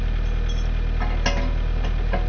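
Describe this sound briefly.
Kubota L4701 tractor's diesel engine running steadily while the BH92 backhoe is worked.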